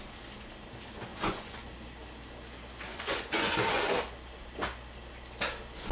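Scattered knocks and clatters of kitchen things being handled: a single knock, a quick cluster a couple of seconds later, two small taps, and one sharp thump near the end, the loudest of them.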